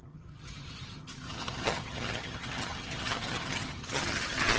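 Clear plastic bag wrapped around an aluminium radiator crinkling and rustling as it is handled, with many small crackles that grow louder near the end.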